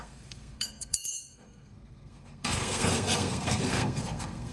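A few light metal clinks with a short high ring about a second in, from steel parts being handled during floor pan fitting, followed by a steady scratchy rustling hiss.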